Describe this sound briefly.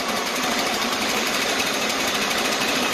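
Shindaiwa EB803 backpack blower's two-stroke engine being started after reassembly: several short, loud bursts with quiet gaps as it is pulled over.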